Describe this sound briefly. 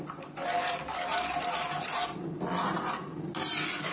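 Perforated metal spatula stirring thick gravy in a metal kadai, scraping and rubbing against the pan in repeated strokes with short pauses between them.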